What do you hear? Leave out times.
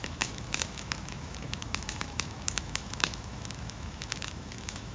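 Dry twigs and sticks burning in a small metal fire bowl, crackling with frequent irregular sharp snaps and pops over a steady low background.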